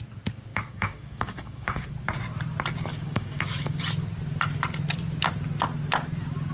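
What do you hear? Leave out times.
Hand stone pounding crushed root on a flat grinding stone.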